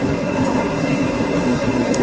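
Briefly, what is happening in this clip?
Steady hum and hiss of running computer equipment, with a few thin steady whines.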